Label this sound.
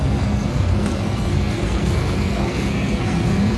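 truck engine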